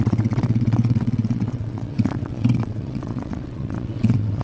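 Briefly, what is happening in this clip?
Motorcycle engine running under way, heard close up from the bike itself, its note rising and falling with the throttle. Scattered clicks and rattles come through over it.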